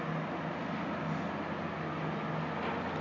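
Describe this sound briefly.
The tug's diesel engines running steadily as the tug-barge passes close by: a steady low drone over a steady hiss.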